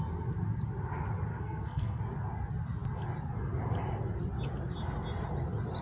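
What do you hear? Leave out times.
Wild songbirds calling in the background: quick runs of high falling chirps.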